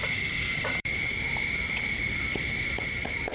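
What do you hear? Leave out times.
A steady chorus of crickets and other night insects.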